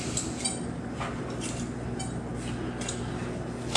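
Kitchen scissors trimming fat off raw chicken breast: several light snips and clicks, with one sharper click near the end, over a steady low hum.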